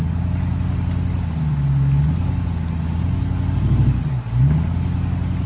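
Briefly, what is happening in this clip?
Off-road vehicle engines working over rocks: a low engine note rising and falling as the throttle is worked again and again.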